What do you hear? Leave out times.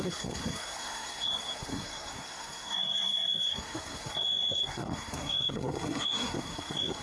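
Land Rover Freelander 1 crawling over a wet, rocky track: a loud, uneven rumble of the vehicle working over the rocks.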